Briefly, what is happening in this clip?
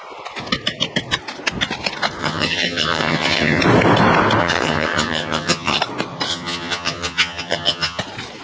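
Scraping and clicking from garden cleanup work, coming in runs of rapid clicks.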